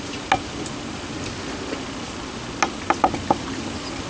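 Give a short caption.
A young raccoon foraging around a metal washtub on a wooden deck.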